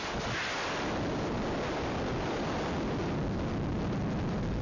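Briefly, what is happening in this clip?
Loud, steady rush of freefall wind blasting over a skydiver's camera microphone.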